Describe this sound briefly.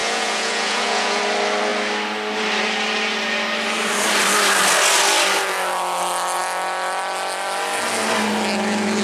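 Small racing cars' petrol engines revving hard as they climb past, one after another. The engine pitch climbs and drops again and again through gear changes and lifts for corners.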